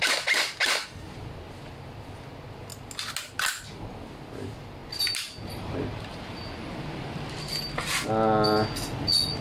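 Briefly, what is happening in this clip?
Sharp clicks and clacks from a Lonex L4 PR01 airsoft electric gun being handled and worked, coming in scattered small groups.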